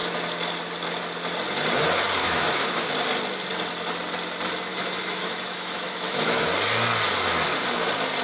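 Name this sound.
car engine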